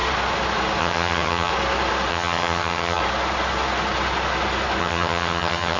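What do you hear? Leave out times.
Engine of a 1987 International crane truck running steadily while the crane's outrigger is lowered.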